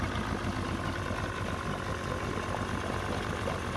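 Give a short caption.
Freshly rebuilt 1994 Evinrude 70 hp two-stroke outboard running in a test tank, set up after idle and linkage adjustment.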